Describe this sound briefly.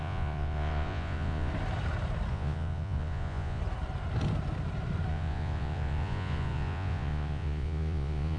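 Motorcycle engine running steadily at low road speed, a low-pitched thrum.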